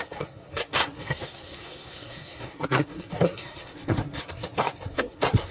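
Dishes and utensils clinking and knocking against each other and the stainless steel sink as they are washed by hand, in irregular clatters with a quiet pause about one and a half seconds in.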